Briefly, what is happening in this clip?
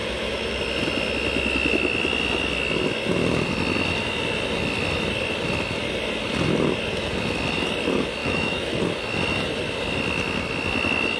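Electric mixer beating egg yolks and sugar in a stainless steel bowl.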